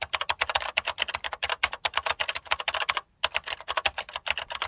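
Fast typing on a computer keyboard: a quick run of key clicks, a short pause a little past two and a half seconds in, then more typing that stops abruptly near the end.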